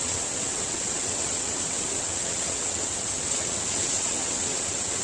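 Steady rushing of a rocky mountain stream, an even hiss with no break.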